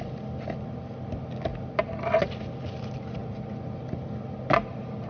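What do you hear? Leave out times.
Hands squishing and mixing strawberry frosting and powdered sugar in a glass bowl, with scattered taps and clicks of fingers and a spatula against the glass, over a steady electrical hum.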